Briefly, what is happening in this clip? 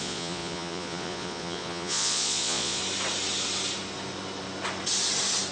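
Plastic vacuum forming machine running.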